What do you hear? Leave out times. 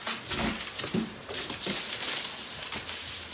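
Cardboard box and plastic wrapping rustling and scraping as packed items are pulled out.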